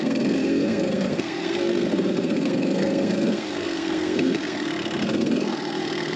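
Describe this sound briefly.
Kawasaki KDX200 two-stroke single-cylinder dirt bike engine under way, its revs rising and falling over and over as the throttle is worked, with a few short dips where the throttle is shut off.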